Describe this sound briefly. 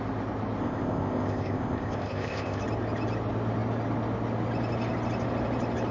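Mercedes-Benz Actros 1848 truck's diesel engine and road noise heard inside the cab while cruising, a steady drone with a low hum.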